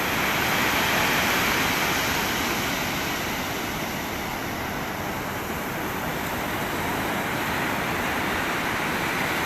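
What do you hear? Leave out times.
Surf breaking and washing up a sandy beach: a steady rush of waves that swells and eases slowly.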